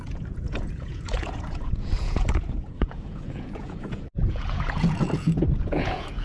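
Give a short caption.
Steady low rumble of wind and water on a small fishing boat at sea, with scattered knocks from handling on deck.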